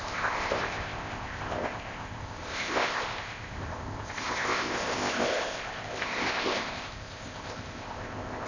Point Molate beach, now closed to the public, pretty spot with nice views of Richmond bridge, very polluted .. I am cleaning this beach for few months now and it really made me think of importance of clean environment..... I like this recording of waves for changes in their tempo and made me think of making series of such long recordings of waves hitting a shore... Please, help to clean our planet....